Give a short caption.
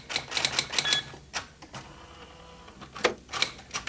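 Electric typewriter being typed on.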